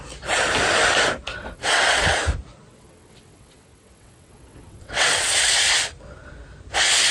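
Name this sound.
breath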